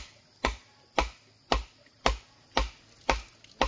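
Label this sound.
chopping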